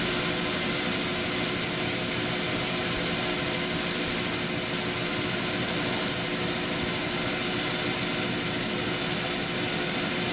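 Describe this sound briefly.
Clausing 6903 metal lathe running under power with its variable-speed drive while a carbide tool takes a cut on a steel bar: a steady running noise with a held hum.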